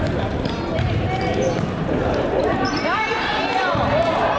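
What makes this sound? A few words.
basketball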